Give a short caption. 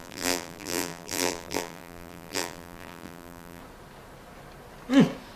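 A man slurping miso cup ramen noodles: a quick run of about six slurps, one more a moment later.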